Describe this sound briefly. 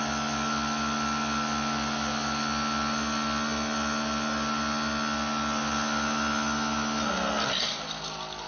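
Two sharp clicks.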